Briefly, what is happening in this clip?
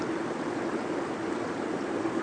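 Shallow stony creek flowing and spilling over a small weir: a steady rush of water.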